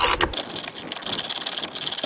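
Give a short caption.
Quarter-inch socket wrench ratcheting on a 10 mm nut.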